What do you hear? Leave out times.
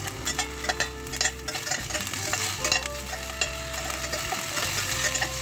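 Potato chunks sizzling as they fry in oil in a stainless steel pot, with a utensil scraping and knocking against the pot as they are stirred and turned.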